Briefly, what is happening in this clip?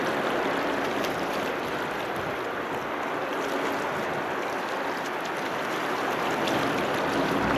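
Harbour water lapping and splashing steadily against the breakwater.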